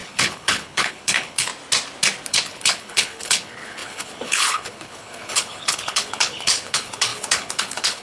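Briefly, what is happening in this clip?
Knife blade scraping the large, tough scales off a whole sea bass.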